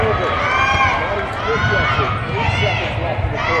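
Basketball sneakers squeaking on a hardwood court in quick, overlapping chirps as players run up the floor, over a steady arena crowd murmur.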